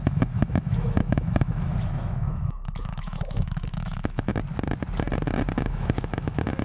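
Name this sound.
fireworks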